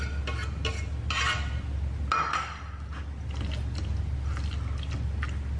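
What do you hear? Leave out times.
A metal tuna can clinking against a ceramic bowl as its oil is poured out.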